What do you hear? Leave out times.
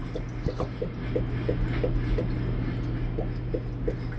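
Antifreeze dripping steadily as it drains out of a marine engine's cooling system.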